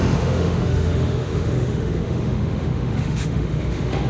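Kubota L5018VN tractor's diesel engine idling steadily.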